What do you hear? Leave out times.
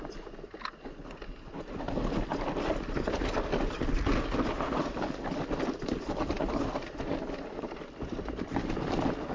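Santa Cruz Bullit electric mountain bike rolling fast down a dirt trail: knobby tyres on dirt and leaves, with the bike clattering and rattling over bumps, louder and softer in waves as the terrain changes.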